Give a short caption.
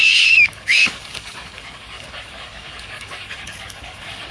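Podengo hunting dogs panting.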